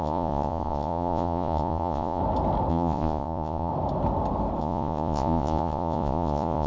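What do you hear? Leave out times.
Car driving in traffic, heard from inside the cabin: a steady low engine and road rumble.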